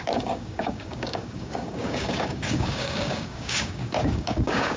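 Plastic dollhouse parts being handled: a scattering of light clicks and taps as the pieces are moved and touched.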